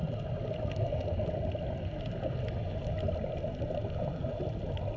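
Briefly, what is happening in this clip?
Underwater sound picked up by a submerged camera: a steady, muffled rumble and hiss, with faint scattered clicks.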